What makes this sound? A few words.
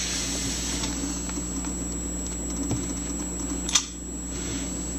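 laptop key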